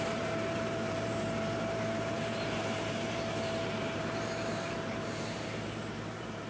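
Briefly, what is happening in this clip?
EMD SW1200 switcher's diesel engine droning with a steady whine, slowly fading as the locomotive moves away.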